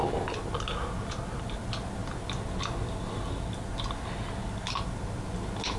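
Clear plastic aligner tray being pressed onto the upper teeth with the fingers: faint, scattered small clicks and wet mouth sounds as it fails to seat fully.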